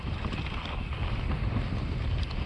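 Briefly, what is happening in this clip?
A mountain bike riding down a rough dirt trail: wind buffeting the microphone over a steady rumble of tyres and a rattling bike, with scattered sharp clicks.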